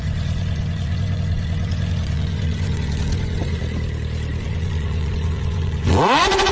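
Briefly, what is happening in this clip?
Motorcycle engine idling steadily.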